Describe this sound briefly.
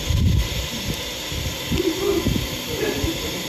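Steady hiss with irregular low bumps and knocks.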